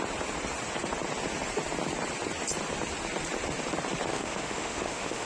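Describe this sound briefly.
Steady rain falling on open water, a dense patter of drops striking the surface.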